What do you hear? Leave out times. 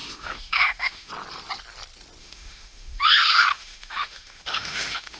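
Several raccoons fighting over food, heard in a played-back recording.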